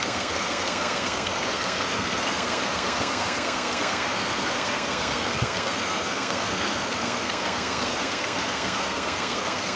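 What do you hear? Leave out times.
Steady rain falling, an even hiss that holds at one level without breaks.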